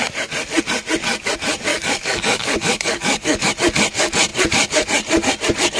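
A saw cutting through dry wood by hand in fast, even back-and-forth strokes, the blade ringing briefly on each stroke.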